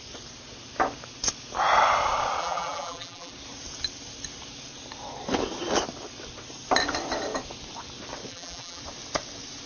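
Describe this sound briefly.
Beef sizzling faintly on a small tabletop charcoal grill, with utensils clicking against dishes again and again.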